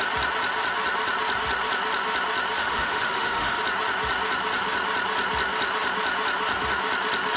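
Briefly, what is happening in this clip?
Mini sewing machine's small electric motor running steadily with a loud, even whirr, winding yellow thread onto the bobbin.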